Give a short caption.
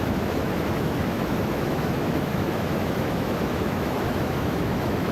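Small waterfall pouring over rocks into a pool: a steady, unbroken rush of water.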